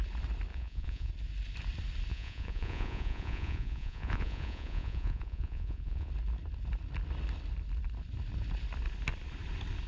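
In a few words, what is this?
snowboard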